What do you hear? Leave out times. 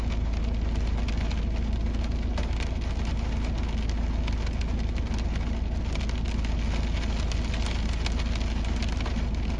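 Heavy rain falling on a van's roof and windscreen, heard from inside the cab as a steady patter over a constant low rumble.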